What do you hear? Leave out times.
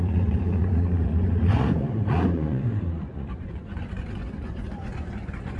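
Triple Mercury 350 outboard engines on a center-console boat running with a loud, steady low drone.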